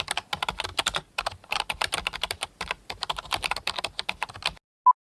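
Rapid, irregular clicking of typing on a computer keyboard for about five seconds, stopping abruptly. Near the end a single short beep sounds, the first of a countdown timer's once-a-second beeps.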